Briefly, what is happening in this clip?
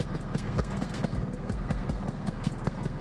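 Yamaha RX100's single-cylinder two-stroke engine running.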